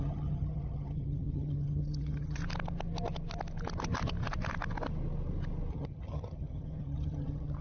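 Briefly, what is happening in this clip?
A car's tyre crushes plastic yogurt cups and breadsticks on asphalt, with a steady engine hum underneath.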